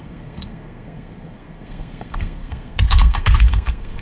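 Typing on a computer keyboard: a couple of faint key clicks around the middle, then a quick run of loud keystrokes in the last second.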